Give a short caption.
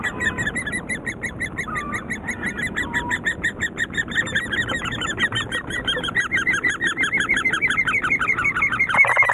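Great spotted woodpecker nestlings begging, a rapid, unbroken chatter of short calls.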